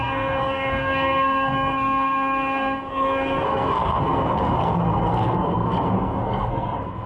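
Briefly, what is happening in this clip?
A looping thrill ride running its car around a vertical steel loop track.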